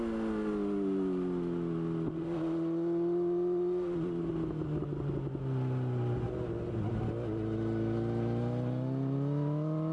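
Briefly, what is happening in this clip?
BMW S1000XR's inline-four engine running under way.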